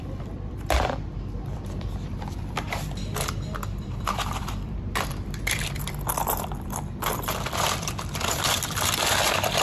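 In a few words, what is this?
crunching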